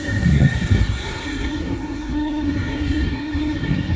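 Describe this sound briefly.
UH-1 'Huey' helicopter flying overhead, heard as a steady whine, with gusts of wind buffeting the microphone.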